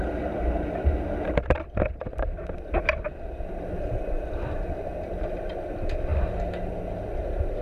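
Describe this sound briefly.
Muffled underwater rushing and rumbling picked up by an action camera in its waterproof housing.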